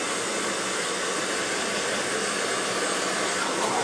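Hand-held hair blow dryer running steadily, a constant rush of air.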